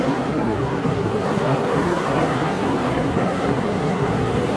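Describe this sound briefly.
Ocean surf breaking on a sandy beach.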